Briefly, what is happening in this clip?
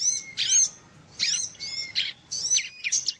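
Bird-lure recording of ciblek (bar-winged prinia) and sunbird calls: rapid, high, sharp chirps repeated over and over.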